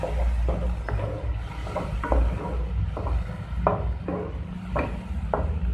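A spatula stirring and scraping thick onion-tomato masala paste frying in a non-stick pan, with a light sizzle: the masala being fried down. Irregular scrapes and taps, the sharpest near the end, over a steady low hum.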